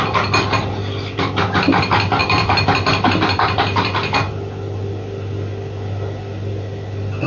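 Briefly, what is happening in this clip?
Beaten eggs being whisked in a ceramic bowl, the whisk clicking rapidly and evenly against the bowl's side.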